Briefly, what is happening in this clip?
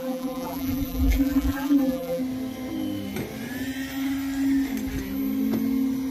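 Concrete needle vibrator running with a steady hum whose pitch wavers slightly as it consolidates the fresh concrete in a reinforced roof slab pour.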